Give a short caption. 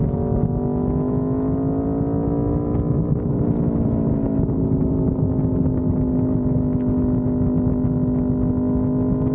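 Aprilia RSV4 1100 Factory's V4 engine, breathing through a Racefit aftermarket exhaust, running under way at a steady cruise. Its note sinks and rises gently.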